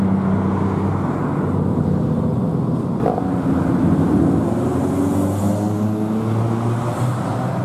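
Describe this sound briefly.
Lowered custom cars with loud modified exhausts driving past one after another, their engines revved up and down repeatedly so the exhaust note keeps climbing and falling.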